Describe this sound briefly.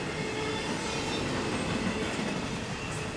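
Double-stack intermodal container well cars of a freight train rolling past at steady speed, their steel wheels clattering over the rail joints. A steady ringing tone runs under the rolling noise throughout.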